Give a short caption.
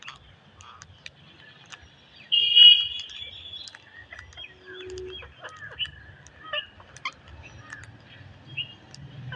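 A flock of rose-ringed parakeets feeding.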